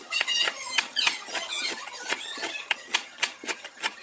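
Knife chopping lemongrass stalks into thin rings on a cutting board, a quick, even rhythm of about three to four chops a second. For the first two and a half seconds high chirping squeaks sound over the chopping.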